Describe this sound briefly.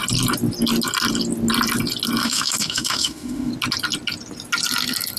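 Blue-green acid leach solution poured in a thin stream from a bowl into a plastic basin of liquid, trickling and splashing in uneven spurts with short pauses: the spent solution being decanted off its sediment.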